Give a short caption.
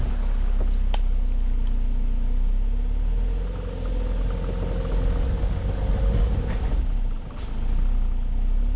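Ford Ranger pickup's engine running at low speed off-road, with the revs rising and falling several times over a constant deep rumble, and scattered knocks from rough ground.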